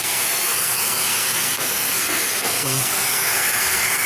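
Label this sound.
vacuum cleaner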